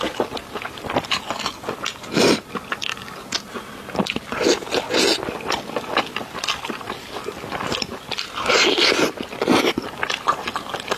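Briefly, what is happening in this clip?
Close-miked eating of braised pork knuckle: wet chewing and lip smacking with many quick clicks.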